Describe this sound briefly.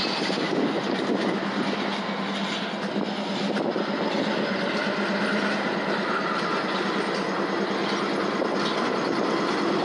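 Double-stack intermodal freight train rolling past.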